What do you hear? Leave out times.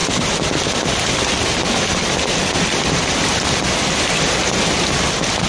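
Mountain stream cascading over rocks: a steady rush of water with many small, quick splashes.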